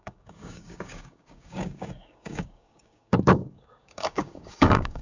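Cardboard case being handled on a tabletop: a string of irregular knocks and thumps, the loudest few in the second half.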